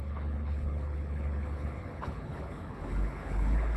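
Ikawa Line diesel locomotive running in slowly at low speed, its engine a steady low rumble that grows louder and deeper about three seconds in as it comes alongside, with a couple of faint clicks from the running gear.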